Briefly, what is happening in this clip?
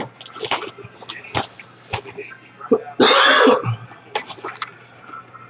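Cardboard trading-card hobby box being handled and opened and its packs set down in a stack: scattered taps and knocks.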